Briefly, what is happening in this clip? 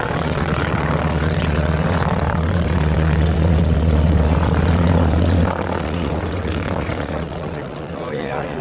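Single radial piston engine of a North American SNJ-4 trainer, a nine-cylinder Pratt & Whitney R-1340 Wasp, running as the aircraft taxis.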